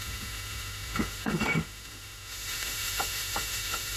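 Shredded chicken and onions frying in a pan, turned with a wooden spoon. A few knocks of the spoon against the pan come about one and a half seconds in, then a steady sizzle with light taps as the stirring goes on.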